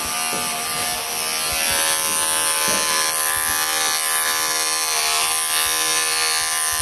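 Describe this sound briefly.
Wahl cordless pet clippers running steadily as the blade is pushed through a Persian cat's dense, cotton-wool coat during a full clip.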